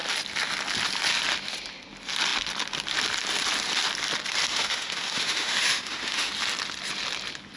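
Packaging crinkling and rustling as a box of items is rummaged through by hand, with small knocks and clicks, easing off briefly about two seconds in.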